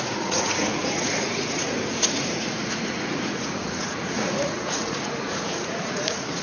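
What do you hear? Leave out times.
Street ambience picked up by a handheld phone while walking, with scattered clicks of handling and footsteps and a faint steady high whine.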